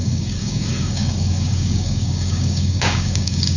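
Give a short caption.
Cumin seeds tipped into hot oil in a stainless-steel pan and sizzling steadily.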